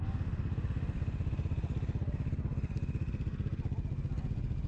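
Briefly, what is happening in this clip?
A motorcycle engine running steadily at low speed close by, with road traffic going past.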